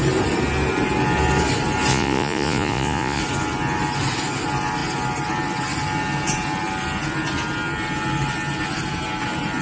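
Electric hair clippers running with a steady buzz while shaving the hair off a head.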